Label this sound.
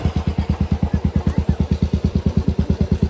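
machine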